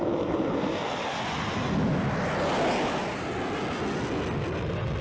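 F-16 fighter jet engine at full power with afterburner lit, a steady rushing jet noise that swells to its loudest about halfway through and then eases slightly as the plane climbs past.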